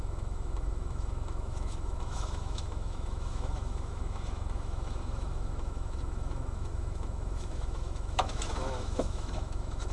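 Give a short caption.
Stationary car's engine idling, a steady low hum heard inside the cabin.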